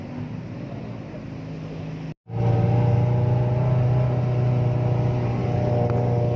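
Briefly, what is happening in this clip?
A small off-road jeep's engine running steadily while driving, heard from aboard the open vehicle.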